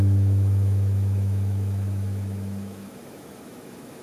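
Cello and double bass holding a low bowed note that fades and stops about three seconds in, leaving only the quiet of the hall.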